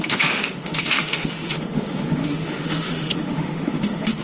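Rubber-gloved hands breaking apart and crumbling a clump of wet canal mud, with irregular crumbly scrapes. A sharp click near the end as a small metal find is dropped into a steel bucket.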